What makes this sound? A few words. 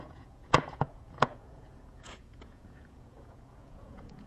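handling noise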